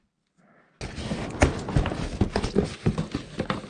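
Cardboard box being opened by hand with scissors: irregular knocks and scrapes of the cardboard flaps being pulled and handled, starting suddenly about a second in.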